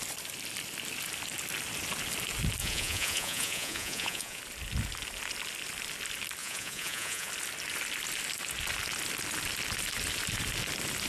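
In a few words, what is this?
metal clinks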